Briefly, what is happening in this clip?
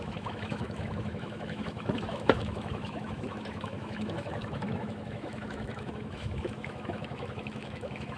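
River water lapping and trickling against the hull of a small wooden boat, with a faint steady low hum beneath. A few short knocks on the wooden deck.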